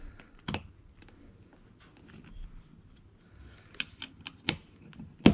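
Light plastic and metal clicks and taps as the parts of a GM seat belt buckle are handled and its plastic housing is fitted over the spring and latch mechanism: one click about half a second in, a quick cluster about three and a half to four and a half seconds in, and a sharper one near the end.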